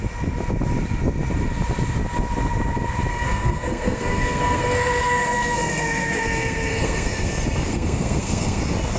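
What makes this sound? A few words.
freight train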